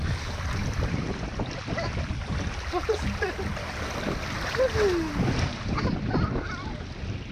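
Water rushing and rumbling as riders slide down an open plastic water slide, with wind buffeting the microphone. A few brief squeaks cut through, one falling squeak about five seconds in.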